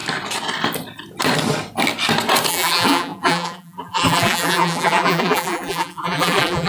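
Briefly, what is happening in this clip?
Irregular crackling and rustling handling noise, with small clicks, from fingers working a jumper wire onto a joystick module's header pins against a clear plastic box.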